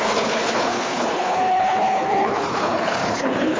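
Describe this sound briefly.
Several GT and sports-prototype race cars passing at speed, their engine notes overlapping without a break. The pitch climbs and drops back again and again as the cars accelerate up through the gears.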